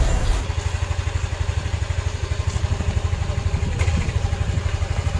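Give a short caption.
Yamaha Mio i 125 scooter's single-cylinder four-stroke engine idling with an even, rapid low pulse.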